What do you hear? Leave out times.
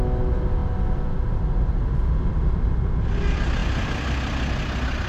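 Low, heavy vehicle engine rumble.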